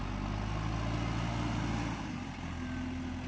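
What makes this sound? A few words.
backhoe loader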